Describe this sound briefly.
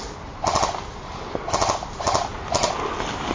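Airsoft electric guns firing about ten short full-auto bursts, each a rapid string of clicking shots, irregularly spaced.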